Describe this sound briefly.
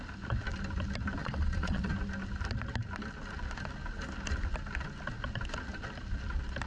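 Steady rain falling during a thunderstorm, with many sharp drops striking close to the microphone and an uneven low rumble underneath.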